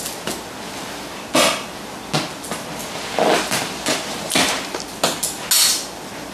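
A cat rolling over and scrambling up on a sofa: about ten short scuffs and knocks of paws and claws on the upholstery, the loudest about one and a half seconds in.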